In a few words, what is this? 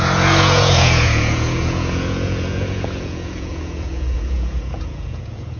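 level crossing alarm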